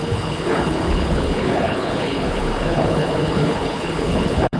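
Steam-driven Victorian compound beam engine running at a steady pace, giving a continuous mechanical rumble and clatter from its motion and flywheel.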